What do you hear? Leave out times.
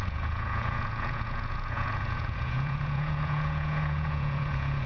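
Polaris Ranger side-by-side's engine running as it drives a dirt trail, its pitch rising and falling with the throttle.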